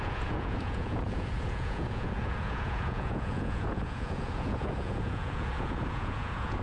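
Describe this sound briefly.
Steady, loud wind noise from air rushing over the microphone of a cyclist racing at speed in a criterium pack.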